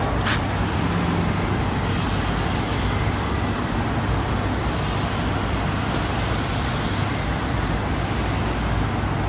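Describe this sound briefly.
Steady low hum and mechanical drone of a powered-up 1988 Makino BN2-85-A6 NC milling machine.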